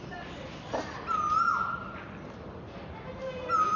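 An animal call sounding twice, a couple of seconds apart: each a clear tone held steady and then dropping away at the end, over a steady low background hum.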